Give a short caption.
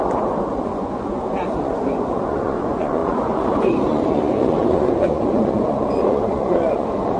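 Steady road noise of a moving vehicle, with faint, indistinct voices.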